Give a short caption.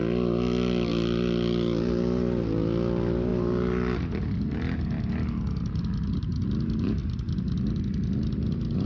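ATV engine running hard under throttle, its pitch rising and falling.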